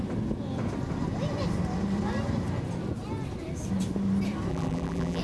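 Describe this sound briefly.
Steady low rumble of a city bus's engine and running gear, heard from inside the passenger cabin, with faint voices over it.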